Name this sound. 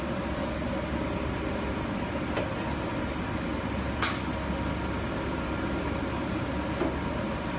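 glass cutting machine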